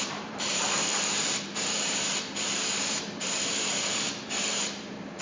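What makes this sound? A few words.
aerosol spray can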